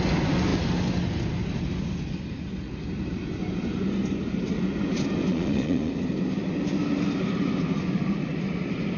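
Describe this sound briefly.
Diesel-hauled passenger train passing at speed.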